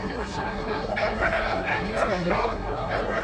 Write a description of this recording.
25.02.2009 0:15 mitternächtliche rituelle öffentliche verbrennung des nubbels in der bismarckstr., damit endet der karneval / ritual public burning of the nubbel at midnight, end of carnival.